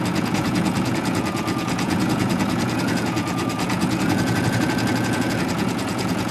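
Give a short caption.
Computerized embroidery machine stitching freestanding lace.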